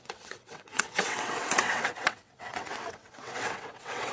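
A cardboard action-figure box and its clear plastic blister tray being handled and slid apart: rustling and scraping of card and plastic in two longer stretches, with a few sharp clicks.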